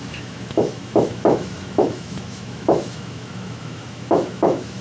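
Dry-erase marker writing on a whiteboard: about seven short, separate strokes at an uneven pace as terms are written out.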